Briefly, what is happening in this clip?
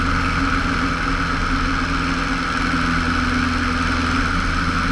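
Cessna 150's four-cylinder Continental O-200 engine and propeller running steadily at full takeoff power, heard from outside the cabin under the wing, during the takeoff roll and lift-off.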